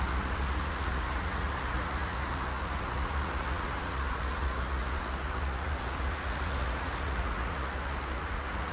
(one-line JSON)
{"title": "Grasweg, Kiel, Deutschland - Binaural soundwalk Kiel, Germany", "date": "2021-04-06 16:10:00", "description": "Binaural soundwalk in Kiel, Germany, 2021-04-06, pushing my bicycle from Grasweg to Gutenbergstraße, turned right to Eckernförder Straße, turned right following Eckernförder Straße for 1.7 km ending in an underground parking. Mostly traffic noise, @05:30 a very short and light hailstorm, occasionally slight wind rumble (despite wind protection), pedestrians and cyclists, birds (gull, black bird). Zoom H6 recorder, OKM II Klassik microphone with A3 power adapter and wind shield earmuffs.", "latitude": "54.33", "longitude": "10.12", "altitude": "31", "timezone": "Europe/Berlin"}